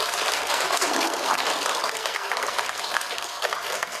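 A roomful of seated people applauding with hand claps, starting suddenly and fading out after about four seconds.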